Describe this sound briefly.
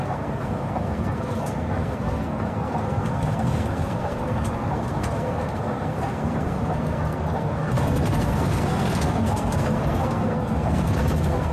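Interior sound of a Scania K360 IB coach on the move: its rear-mounted diesel engine running steadily, with road noise and small ticks and rattles in the cabin.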